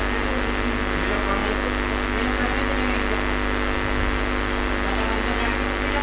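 Steady electrical mains hum, many even tones held level throughout, picked up by the recording.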